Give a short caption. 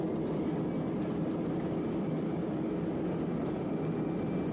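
Cabin noise of an Airbus A319-111 on its takeoff roll, its CFM56 engines at takeoff thrust, heard from a seat over the wing: a loud, steady roar with a steady hum through it.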